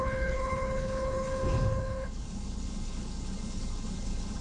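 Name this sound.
train horn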